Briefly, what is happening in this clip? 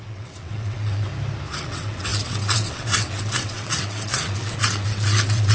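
Large kitchen knife cutting into the husk of a tender coconut, shaving off slivers: irregular sharp cuts and scrapes, many in quick succession.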